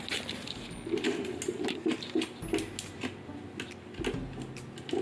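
PetSafe Flik battery-powered automatic cat teaser toy running: its motor works in short bursts to flick the string in and out of its slot, with repeated plastic clicks.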